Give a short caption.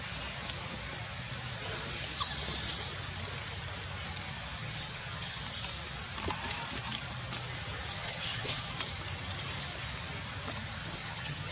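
A continuous, high-pitched chorus of insects drones steadily.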